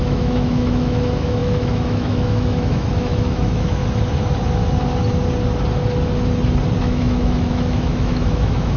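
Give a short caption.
Steady mechanical drone with several held hum tones over a rushing noise, as of engines or heavy machinery running.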